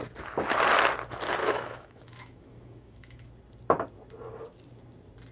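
Dry rustling of coffee beans being poured for a 13 g dose, lasting about a second in two swells, followed by a single sharp click about three and a half seconds in.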